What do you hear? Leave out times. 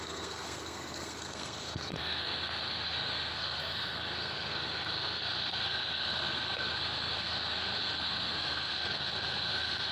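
Approaching freight train led by two GE ES44DC diesel locomotives, its rumble growing steadily louder as it nears.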